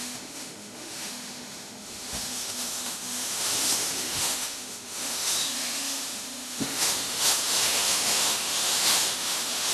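Plastic wrapping crinkling and rustling in repeated swishes as it is pulled off a collapsible photography background.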